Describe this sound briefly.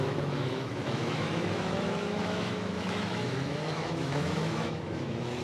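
Several demolition derby minivan, mini truck and SUV engines revving up and down over one another as the vehicles drive at each other in the arena, over a steady din of metal and crowd noise.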